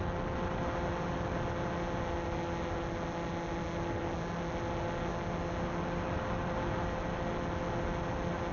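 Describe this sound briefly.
Electric motor and propeller whine of an FPV model aircraft, heard close up through its onboard camera, holding a steady pitch over a constant rush of air noise as it cruises.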